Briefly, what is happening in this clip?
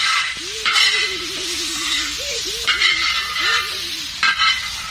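A utensil stirring and scraping lamb, onions and peppers sizzling in a hot pan.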